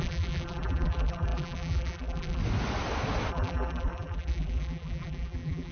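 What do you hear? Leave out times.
A rushing noise like surf, with a low rumble beneath, swelling and easing a couple of times.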